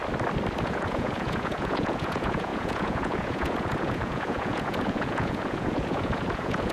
Sound of huge amount of flowing water. Created with Uhe Diva.